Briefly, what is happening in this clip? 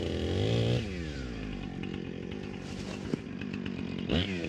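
Gas chainsaw cutting through small saplings, its engine revving up and back down in about four strong surges.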